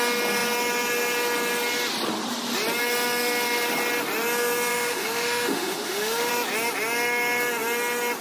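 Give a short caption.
A small high-revving gas engine, throttled up and down again and again.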